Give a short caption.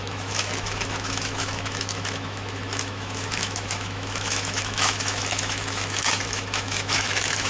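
Clear plastic packaging bag crinkling and rustling irregularly as hands handle and open it.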